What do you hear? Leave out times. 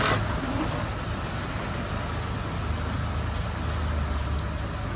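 Motor yacht engines running with a steady low drone while the propellers churn the water.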